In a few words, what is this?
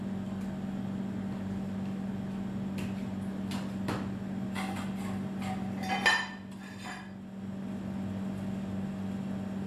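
pool frame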